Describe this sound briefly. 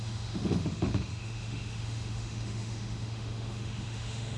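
Steady low hum of an idling engine.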